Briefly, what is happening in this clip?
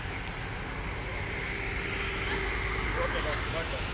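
Steady outdoor background noise with a low rumble, and faint distant voices now and then.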